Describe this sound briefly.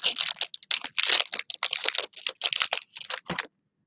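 Foil trading-card pack wrapper crinkling and rustling as the pack is torn open and the cards slid out.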